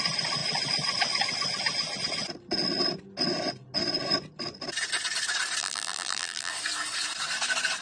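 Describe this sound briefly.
The cut rim of a glass tumbler ground in circles on a wet abrasive mat.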